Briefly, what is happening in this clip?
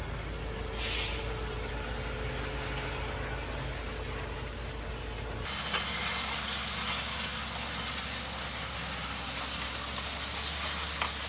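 Tractor engine, the Fendt 936, running steadily under load while it pulls a ten-furrow reversible plough through the soil.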